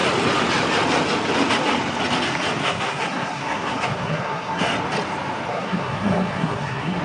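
Steady engine noise from an ambulance idling close by, with a few faint clicks through the middle.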